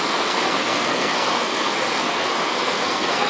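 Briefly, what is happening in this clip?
Heavy rain falling steadily onto floodwater, trees and cars, a dense even hiss.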